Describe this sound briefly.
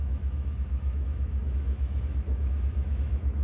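A freight train of covered hopper cars rolling along the rails, building to a steady rumble.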